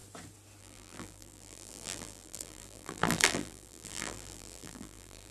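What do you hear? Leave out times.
Footsteps on a wooden floor.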